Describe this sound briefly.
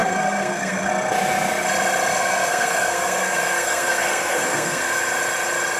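Eco Rinse machine, a compact rinse pump made with AR North America, running with a steady mechanical whine under the hiss of its spray wand wetting down the car.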